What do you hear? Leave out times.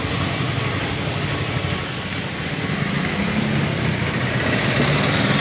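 Meat cleaver chopping goat bones on a wooden stump block.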